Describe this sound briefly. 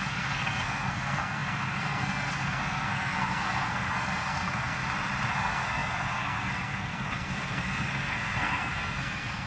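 Gleaner S68 combine harvesting corn and unloading grain into a tractor-pulled grain cart running alongside.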